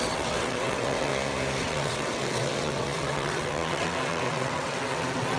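A pack of winged outlaw karts racing, many engines running together in a steady blend.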